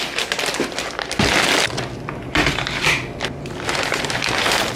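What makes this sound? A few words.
plastic bag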